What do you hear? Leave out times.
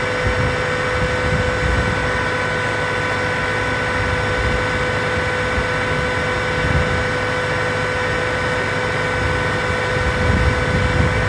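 John Deere CTS combine harvester running while harvesting beans: a steady, unchanging machine whine.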